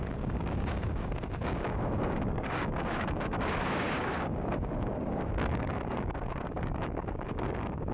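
Heavy wind noise buffeting the microphone, loudest from about two and a half to four seconds in.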